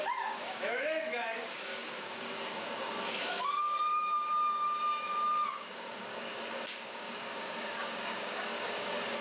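Shop-Vac wet/dry vacuum running steadily, sucking the air out of a large plastic trash bag through its hose. A steady high whistle sounds for about two seconds near the middle. A woman squeals near the start.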